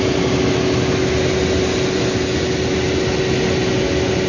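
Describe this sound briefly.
CNC router spindle running steadily with a constant whine while a V-bit engraves small lettering into a wooden workpiece.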